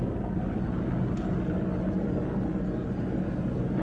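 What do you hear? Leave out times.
A loud, steady mechanical drone holding a constant pitch, over a rushing noise.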